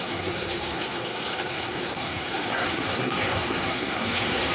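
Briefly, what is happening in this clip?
Onion-and-spice masala sizzling in a metal kadhai over a gas burner, with a wooden spatula stirring and knocking against the pan a few times.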